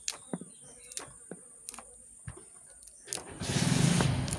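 Kernels being thumbed off a fresh maize cob, with scattered small clicks as they drop into a tub. About three and a half seconds in, an engine starts up suddenly and keeps running, much louder than the shelling.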